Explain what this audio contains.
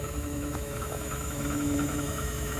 Spinning motor; close
Light projector motor spinning
metallic, motor, spinning